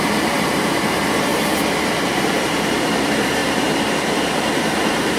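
A 2 kW diesel air heater running steadily, its blower fan pushing out warm air while the burner is still heating up.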